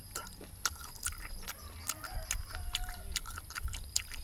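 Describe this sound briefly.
Close-miked eating of spicy fried snails: chewing, with frequent small clicks as the snail shells are handled and knock together in the metal pan.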